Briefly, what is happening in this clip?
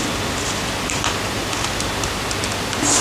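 3D-printed plastic mechanical iris turned by hand, its ring and leaf blades clicking and scraping as the aperture opens and closes.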